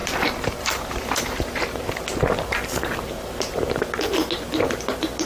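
Close-miked chewing with scattered mouth clicks, then a quicker run of small clicks and gulps in the second half as a drink is swallowed from a plastic bottle.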